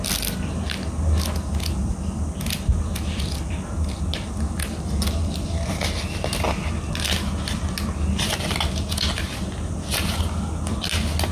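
Pages of a small paper instruction booklet flipped and leafed through by hand: irregular quick paper flicks and rustles.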